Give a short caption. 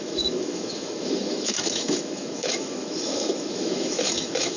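Irregular sharp clicks and light rattling.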